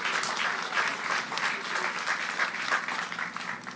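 Crowd applauding, dying away near the end.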